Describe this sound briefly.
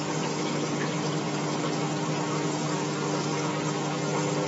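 Reef aquarium's water circulation: a steady wash of running, trickling water with a constant low hum from the tank's pumps.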